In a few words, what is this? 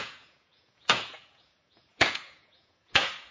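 bamboo chopping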